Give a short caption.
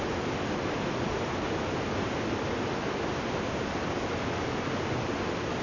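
Rain-swollen creek rushing fast and turbulent below a dam: a steady, loud rush of water.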